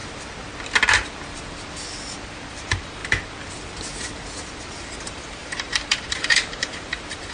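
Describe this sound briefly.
Irregular small plastic clicks and taps as an AA battery, the small USB receiver and the battery cover are fitted into the underside of a 3D-printed wireless mouse, with a few sharper clicks among them.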